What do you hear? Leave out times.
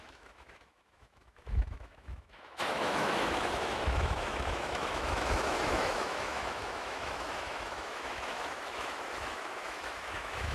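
Small sea waves washing in over the sand and shingle of the shallows, with wind buffeting the microphone in low rumbles.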